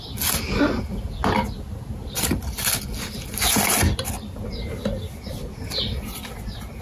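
Old metal pigment tins being handled on a newspaper-covered table: several short knocks and scrapes as a tin is set down and its lid picked up, with some paper rustling. The loudest knock comes about three and a half seconds in.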